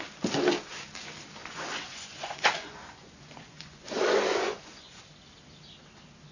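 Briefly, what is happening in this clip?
Wooden moulding flask and moulding sand being handled as the cope is lifted off the drag.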